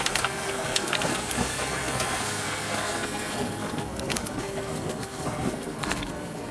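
A 4x4's engine running slowly at low revs over rough ground, with scattered sharp clicks and knocks.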